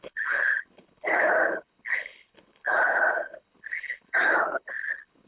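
A woman breathing hard and fast from exertion: short, noisy breaths in and out, about eight in under six seconds.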